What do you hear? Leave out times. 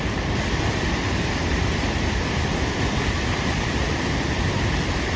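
Tahquamenon Falls' Upper Falls, a wide curtain of river water pouring over a ledge into the plunge pool: a steady, unbroken rush.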